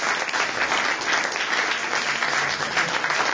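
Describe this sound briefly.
Audience applause.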